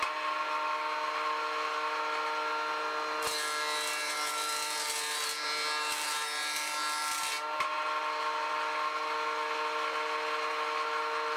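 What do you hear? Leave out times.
A jointer runs with a steady hum and cuts a board in two passes.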